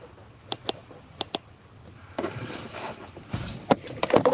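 Handling and movement noise: a few light clicks and knocks, then rustling with bumps and more knocks, the loudest near the end.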